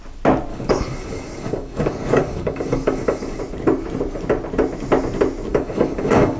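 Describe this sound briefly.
A hand screwdriver backs screws out of the sheet-metal combustion chamber cover of a wall-hung gas boiler, making scratchy grinding with many small ticks, while the cover is handled.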